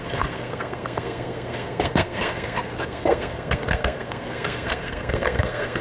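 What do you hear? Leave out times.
Wet leather holster being bent, folded and pushed through its slots by hand: rubbing and handling noise with scattered light knocks and clicks.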